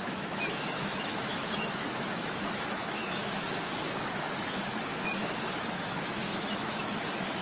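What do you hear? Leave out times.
Shallow stream running over a pebble bed: a steady trickle and burble with many small, quick plinks of water throughout.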